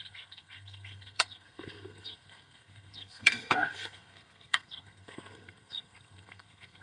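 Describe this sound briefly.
A metal spoon clinks and scrapes against metal cooking pots and a plate as rice and stew are dished out.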